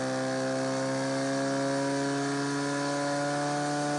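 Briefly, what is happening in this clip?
Portable fire pump's small engine running flat out at a high, steady pitch while it pumps water through the hose lines.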